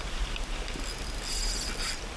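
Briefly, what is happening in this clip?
Choppy sea water slapping and lapping against a plastic kayak hull, over a steady low wind rumble on the mic.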